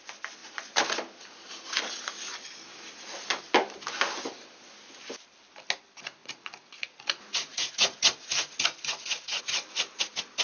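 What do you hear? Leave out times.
Clicks and knocks of a Bosch GWS 7-115 angle grinder's plastic body being handled in gloved hands.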